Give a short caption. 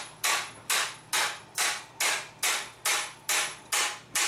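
Hand hammer striking a forge-heated 3/4-inch square steel bar to bend it around a scroll jig on a steel table.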